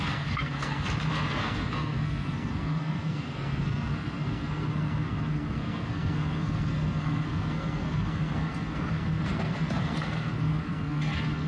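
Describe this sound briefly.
Komatsu PC360LC excavator's diesel engine running steadily, with repeated crunches, clanks and scraping of building material as the machine demolishes the structure.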